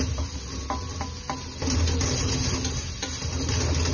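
Vegetables and freshly added tomato sizzling in a frying pan on a gas stove while being stirred with a wooden spatula, the sizzle swelling with each sweep of the stirring. A few light clicks about a second in as the spatula knocks against the pan.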